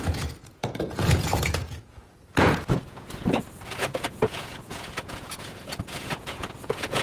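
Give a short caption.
Chunks of broken brick and mortar rubble knocking and clattering against each other as old masonry is broken out and cleared.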